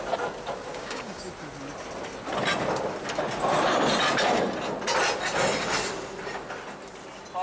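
Freight cars rolling past close by, their steel wheels clattering irregularly over the rail, with louder stretches of clatter in the middle.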